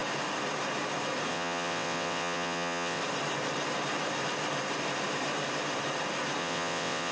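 Colchester lathe running steadily, a constant even mix of motor and gear noise, while a carbide tool faces a cast iron slug in the chuck. The higher hiss thins out near the end.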